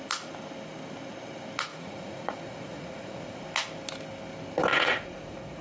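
Diagonal cutting pliers snipping plastic from the centre bore of a fan blade's hub, four sharp snaps spread over several seconds, then a short, louder clatter near the end.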